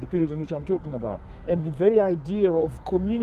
We are walking down Coldhabour Lane and across Brixton Market with the writer George Shire. He takes photographs. I fixed a bin-aural mic on his shirt… capturing his descriptions, memories and thoughts… an audio-walk through Brixton and its histories, the up-rise of black culture in the UK…
the recording is part of the NO-GO-Zones audio radio project and its collection: